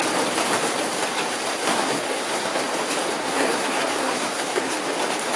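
Heavy rain falling in a steady downpour, an even hiss with scattered sharper drips and patters.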